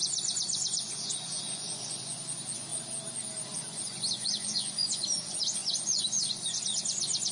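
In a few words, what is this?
insects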